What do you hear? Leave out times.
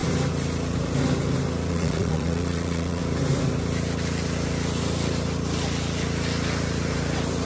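A small engine-driven water pump runs steadily while water hisses out of a hose spray wand against the metal of a combine harvester.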